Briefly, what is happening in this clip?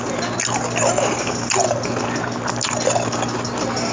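A person biting and chewing a mix of powdery shaved ice and crushed ice, giving irregular sharp crunches with short soft gaps between them.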